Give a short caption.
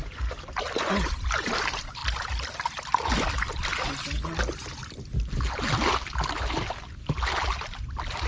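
Shallow water splashing and sloshing in repeated swells as people wade through a flooded field and work a bamboo scoop basket in it, with wind rumbling on the microphone underneath.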